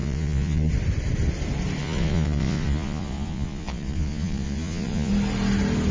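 A motor vehicle engine running close by, a low steady hum that shifts to a higher pitch about four and a half seconds in, with a single sharp click about four seconds in.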